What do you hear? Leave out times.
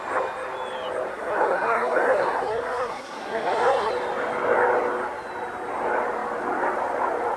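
Steady whine of a radio-controlled L-39 model jet's 80 mm electric ducted fan in flight.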